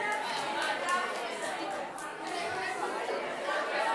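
Overlapping chatter of several young people's voices talking at once.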